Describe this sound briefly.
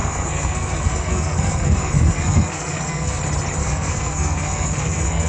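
JCB 210S backhoe loader's diesel engine idling steadily.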